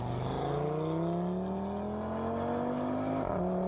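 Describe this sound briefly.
A car's engine accelerating hard away through the gears.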